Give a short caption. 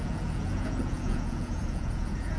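Diesel engine of a Hyundai 290 crawler excavator running under load with a steady low rumble as the machine drives up the trailer ramps.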